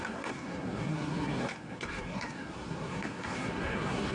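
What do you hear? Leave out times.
Metal spatula clanking and scraping against a steel wok as wide rice noodles and vegetables are stir-fried, in irregular sharp strikes over a steady hiss of frying.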